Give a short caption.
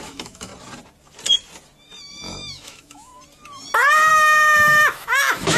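A cat yowling loudly.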